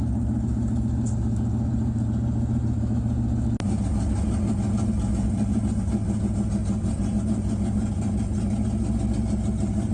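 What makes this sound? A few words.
race car engine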